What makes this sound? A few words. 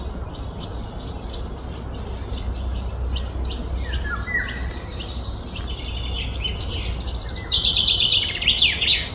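bird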